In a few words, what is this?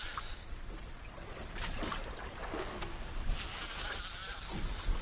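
fishing reel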